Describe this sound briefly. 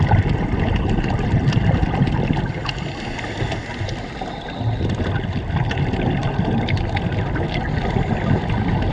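Muffled underwater water noise heard through an underwater camera housing.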